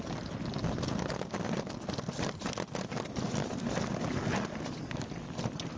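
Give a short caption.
Mountain bike descending a rough dirt forest trail, heard from an onboard camera: constant rattling and knocking as the bike goes over roots and bumps, with tyre noise on the dirt and wind buffeting the microphone.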